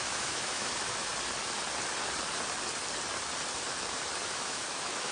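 Torrential rain falling on paved paths in an even, steady hiss.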